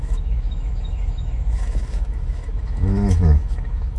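Eating with a plastic fork from a styrofoam container: faint clicks and scrapes of the fork and chewing, over a steady low rumble. About three seconds in, a short hummed "mm" from the eater's voice is the loudest sound.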